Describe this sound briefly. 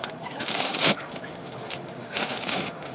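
Plastic and paper stationery packaging (blister pack and sticker sheets) rustling and crinkling as it is handled and set down, in four louder bursts with smaller rustles between.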